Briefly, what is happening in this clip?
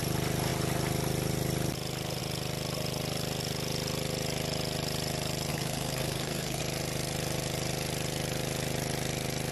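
The 500 cc engine of a large-capacity water pump running steadily.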